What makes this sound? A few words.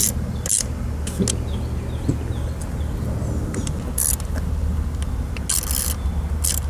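ratchet wrench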